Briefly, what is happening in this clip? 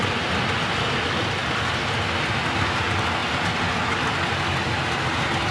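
OO gauge model trains running on the layout.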